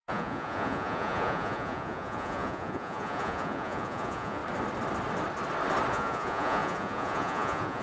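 Steady outdoor noise of wind buffeting the microphone over a low rumble, cutting in suddenly a moment in after silence.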